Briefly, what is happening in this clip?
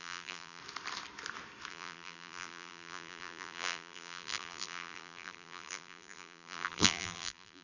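Puppies gnawing and biting on a plastic-and-rope chew toy.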